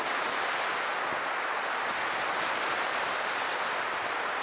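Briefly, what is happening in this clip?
Ocean surf breaking on a beach: a steady, continuous rush of waves.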